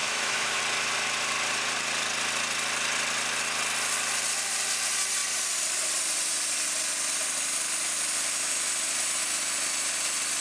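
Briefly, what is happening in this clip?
11-horsepower gasoline engine running steadily, driving a restored early-1900s C.H. Wood resaw bandsaw.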